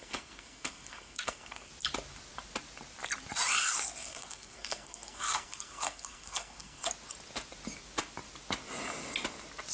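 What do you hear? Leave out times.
Close-miked biting and chewing of a frozen fruit ice pop.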